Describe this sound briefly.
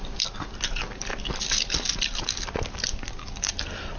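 Close-miked eating of small spicy sea snails: the meat is sucked from the shells and chewed, with many sharp, irregular mouth clicks and smacks.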